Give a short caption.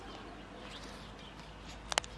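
Dandelion leaves and stems being torn by hand and laid on a plate: a dozen or so sharp snaps at irregular intervals, with soft leafy rustling between them.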